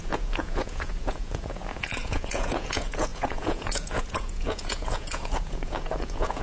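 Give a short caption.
Close-miked biting and chewing of whole shell-on shrimp in chili sauce, a dense, irregular run of crunches and crackles as the shells break between the teeth.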